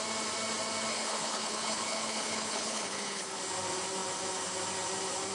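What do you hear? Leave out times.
Countertop blender motor running steadily at speed, whipping strawberry gelatin liquid into a foam; a constant motor hum over a whirring hiss.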